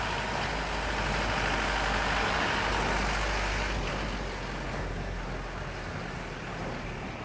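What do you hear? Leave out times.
Village street traffic: a small light truck's engine running as it drives past over the road.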